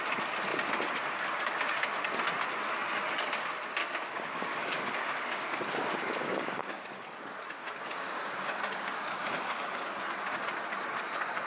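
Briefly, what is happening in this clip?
Miniature railway passenger wagons running along the narrow-gauge track, heard from a seat aboard: a steady rattling rumble with the clickety-clack of the wheels over the rail joints.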